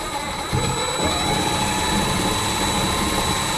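Cordless drill spinning up about half a second in and then running steadily under load, with a slightly rising motor whine, as a 1/8-inch bit drills a pilot hole through the truck's bed floor.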